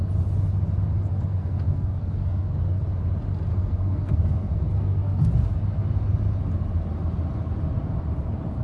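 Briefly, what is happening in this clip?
Steady low rumble of a car driving, heard from inside the cabin: engine and tyre road noise, with a few light clicks.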